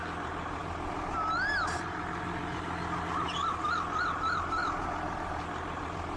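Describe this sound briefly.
Truck engine running steadily.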